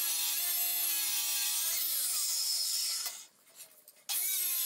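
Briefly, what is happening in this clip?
RIDGID abrasive chop saw cutting steel stock with its cut-off wheel: a steady grinding hiss over the motor's hum, whose pitch wavers and dips as the wheel is pressed into the metal. The sound breaks off abruptly a few times.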